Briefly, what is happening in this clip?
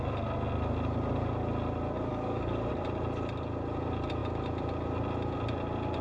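An off-road vehicle's engine running steadily at low speed on a rough dirt trail, its pitch wavering a little, with scattered clicks and rattles.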